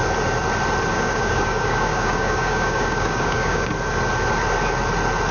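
Military patrol vehicle's engine running steadily, with a constant high-pitched whine over the rumble.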